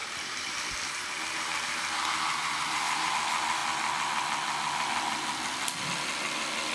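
Homemade Voss electrostatic machine running: the small motor spinning its CD disc, with wire brushes rubbing on the disc, makes a steady whirring hiss that comes up to speed over the first second. A single sharp click about six seconds in.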